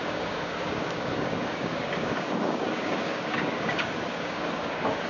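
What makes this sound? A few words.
backhoe loader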